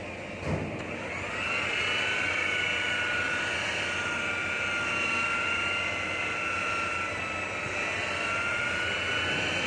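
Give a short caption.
Corded electric rotary polisher with a foam pad, its motor running with a steady high whine as it buffs car paintwork.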